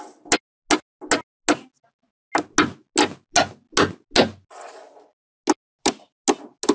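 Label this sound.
magnetic balls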